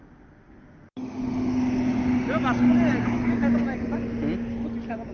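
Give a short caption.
Engine hum and road noise from a moving vehicle on a highway, in several short cuts, with wind on the microphone.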